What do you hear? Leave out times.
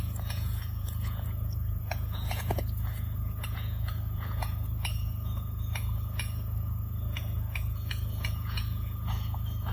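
Macaque eating mango close to the microphone: irregular small wet smacks and chewing clicks, over a steady low hum.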